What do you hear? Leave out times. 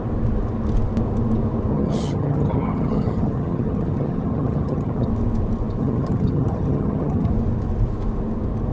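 Honda Odyssey RB3 minivan being driven: a steady low rumble of road and engine noise that holds even throughout.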